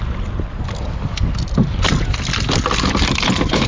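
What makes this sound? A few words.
kayak splashing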